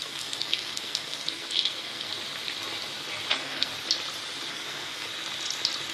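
Battered bread pakora slices deep-frying in hot oil: a steady sizzle with scattered small pops and crackles. The sound cuts off suddenly near the end.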